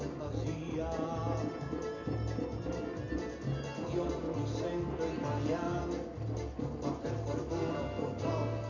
Ascolto il tuo cuore, città. I listen to your heart, city. Several chapters **SCROLL DOWN FOR ALL RECORDINGS** - FlashMob al tempo del COVID19” Soundscape
Friday March 13 2020. Fixed position on an internal terrace at San Salvario district Turin, three days after emergency disposition due to the epidemic of COVID19.
Start at 6:18 p.m. end at 6:48 p.m. duration of recording 30'00''
13 March 2020, 06:18